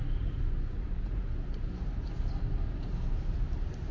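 Steady low, fluttering outdoor rumble with a few faint ticks.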